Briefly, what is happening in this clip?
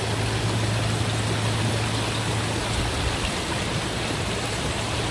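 Steady rush of running water from a backyard pond's stream, with a low steady hum underneath.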